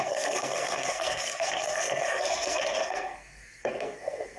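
Metal spoon stirring warm water, yeast and sugar in a mixing bowl: rapid, continuous scraping of the spoon against the bowl that stops a little over three seconds in, followed by a single knock.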